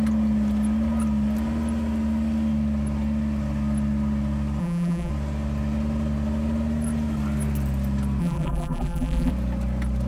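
Jeep engine running at low, fairly steady revs, heard from inside the cab as it crawls along a dirt trail. The pitch wavers slightly.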